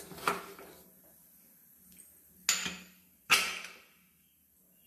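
Aluminium pressure cooker lid being closed and locked: metal clanks and knocks, a few just after the start and two sharper ringing ones about two and a half and three and a half seconds in.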